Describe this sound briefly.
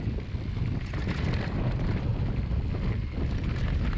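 Mountain bike riding down a trail, its tyres and frame clattering over the ground, with heavy wind rumble on the microphone.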